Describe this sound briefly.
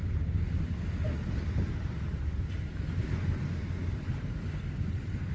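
Wind buffeting the microphone as a heavy low rumble, over choppy lake water lapping and splashing.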